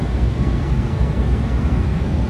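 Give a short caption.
Steady low rumble and hum inside a Tohoku Shinkansen passenger car.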